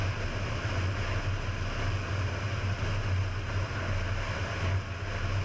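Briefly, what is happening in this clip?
Steady low drone and rushing wind and road noise of a vehicle cruising at highway speed, picked up by a camera mounted outside on its roof.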